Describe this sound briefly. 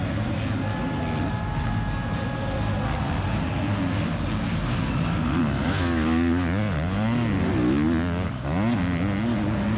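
Several motocross bikes racing on the track, their engines revving up and down, several at once.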